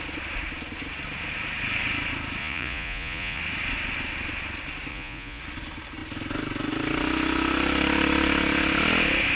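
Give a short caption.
Dirt bike engine running along a trail.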